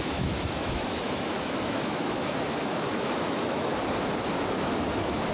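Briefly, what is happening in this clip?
A few soft knocks.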